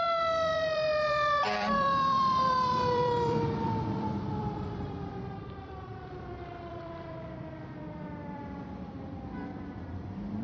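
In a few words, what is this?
siren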